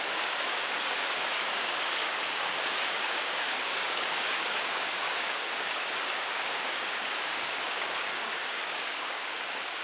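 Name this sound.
river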